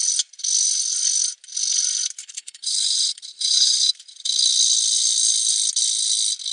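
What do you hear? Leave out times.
Knew Concepts fret saw cutting through a thin wooden guitar top, roughing out the waste of an F-hole. It makes a fast, continuous high rasp.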